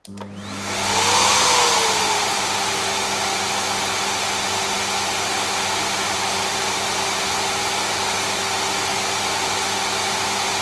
Sound effects > Objects / House appliances
250726 - Vacuum cleaner - Philips PowerPro 7000 series - Vacuum cleaner 1m away lowest setting (focus on all elements)
MKE600, cleaner, FR-AV2, Powerpro, Tascam, Shotgun-mic, Shotgun-microphone, aspirateur, vacuum, 7000, Hypercardioid, vacuum-cleaner, Vacum, Powerpro-7000-series, MKE-600, Single-mic-mono, Sennheiser